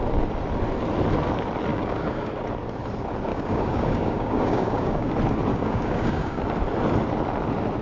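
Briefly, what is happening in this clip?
Fat bike riding along a trail: a steady rumble of the wide tyres rolling over the ground, with wind buffeting the microphone and scattered short knocks and rattles from the bike.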